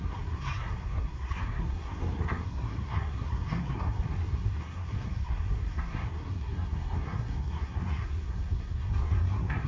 Utena, Lithuania, fence
contact mics on the fence
July 2018